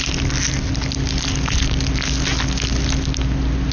Wet Flesh & Blood Squeeze
Foley recording of wet flesh being squeezed, more subtle than my other flesh squeeze clips.